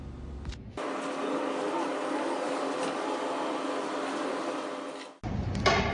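A steady, faint machine hum that starts abruptly about a second in and cuts off abruptly near the end.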